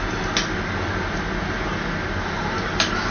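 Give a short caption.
Three light, sharp clicks of a knife and fondant cutter against a stone countertop while green fondant is cut and lifted, over a steady low hum and faint whine.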